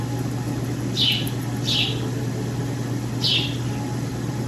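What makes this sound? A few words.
bird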